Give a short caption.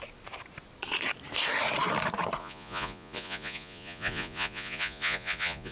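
Fingernail taps and clicks on the small cardboard box of an Apple 20W USB-C power adapter as it is handled and opened.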